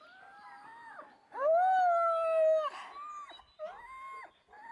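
Alaskan malamute howling in a run of about five drawn-out calls, each rising, holding and then falling away. The second call, starting about one and a half seconds in, is the longest and loudest, and the last three are shorter.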